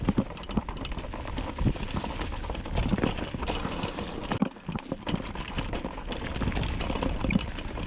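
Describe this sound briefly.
Mountain bike riding down a rough downhill trail: continuous rumble of the tyres and bike over the ground, with many sharp knocks and rattles from the bike all the way through.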